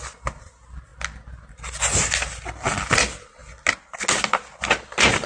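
Pages of a paper catalogue being turned and handled: a few light clicks, then a busier run of short paper rustles and crinkles through the second half.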